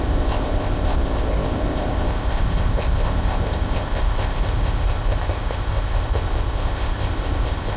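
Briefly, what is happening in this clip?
Prismacolor coloured pencil scratching on paper in quick repeated strokes, over a steady low hum.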